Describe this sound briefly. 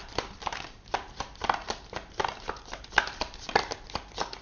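Small round oracle cards being drawn one at a time from a deck in the hand and laid down on a table: a quick, uneven run of light card flicks and clicks.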